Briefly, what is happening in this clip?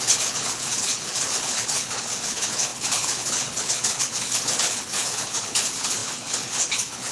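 Two cheetahs purring steadily as they groom each other, over a dense patter of heavy rain on the roof.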